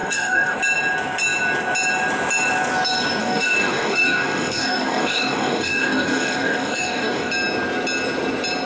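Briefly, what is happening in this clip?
Freight train led by two EMD GP38-2 diesel locomotives approaching and passing close by.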